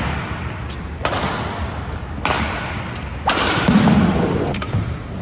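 Badminton rackets striking the shuttlecock in a fast rally, sharp smacks about a second apart that echo in a large hall. About four seconds in, a heavier low thud of a player's footwork hitting the court is the loudest sound.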